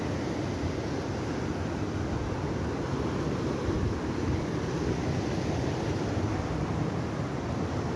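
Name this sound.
creek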